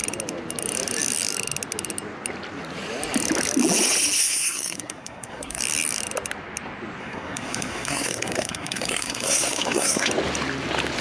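Spinning fishing reel working in spurts while a hooked trout is played in: a mechanical whirring and ratcheting that starts and stops, with short pauses between.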